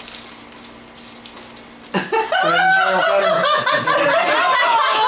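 Room quiet at first; about one and a half seconds in, an audience starts laughing, many voices at once, and keeps laughing.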